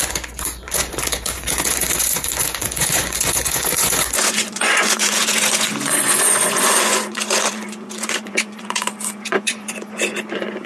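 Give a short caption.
Plastic pasta packets crinkling and being torn open by hand, with many short sharp crackles, and dry penne clattering into a glass jar.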